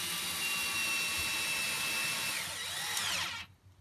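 Cordless drill driving the last screw of a metal corner bracket into a wooden gate: a steady motor whine that winds down and stops as the screw seats, followed by one short burst near the end.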